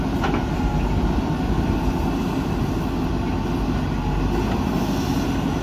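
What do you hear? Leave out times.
JCB backhoe loader's diesel engine running steadily as it digs and swings soil into a tipper truck, with a few sharp knocks.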